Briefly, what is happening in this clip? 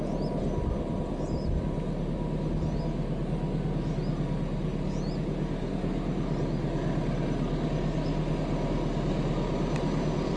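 Diesel locomotive hauling loaded fuel tank wagons, its engine's steady drone slowly growing louder as the train approaches.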